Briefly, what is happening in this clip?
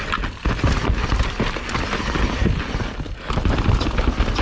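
Enduro mountain bike descending rough singletrack: a continuous rattle and clatter of the bike jolting over the trail, with tyre noise on dirt.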